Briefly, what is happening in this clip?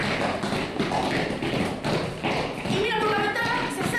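Children beating rapidly on a floor of foam mats, a dense run of taps and thumps that makes a story's approaching noise.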